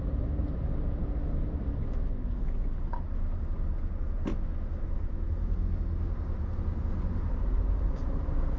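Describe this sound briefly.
Steady low engine rumble on a ferry's enclosed vehicle deck, with a few faint clicks and knocks.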